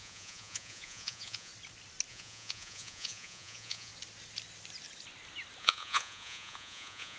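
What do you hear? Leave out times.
Crisp unripe mango being chewed.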